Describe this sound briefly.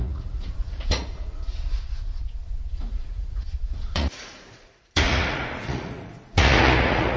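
Wooden cabinet boards knocking and clattering as they are handled, over a steady low rumble.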